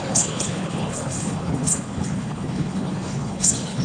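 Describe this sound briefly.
Birds singing.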